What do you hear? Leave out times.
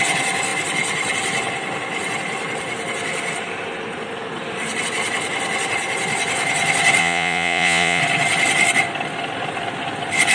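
Metal-cutting machine tool running with a steady whine.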